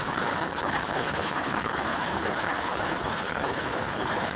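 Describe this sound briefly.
Steady road noise of a car driving at highway speed, heard from inside the cabin.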